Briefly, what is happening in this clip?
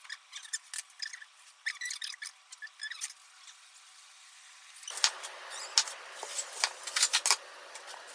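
Kitchen knife cutting through eggplants on a wooden cutting board: scattered knocks and clicks of the blade against the board as the stems are cut off and the eggplants are slit lengthwise.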